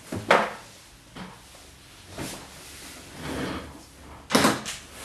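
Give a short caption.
A run of sharp knocks and softer handling thuds.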